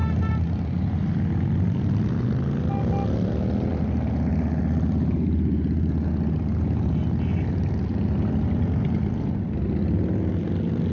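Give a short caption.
A long line of cruiser and touring motorcycles passing at low speed, their engines running steadily. Each bike's note rises and falls as it goes by.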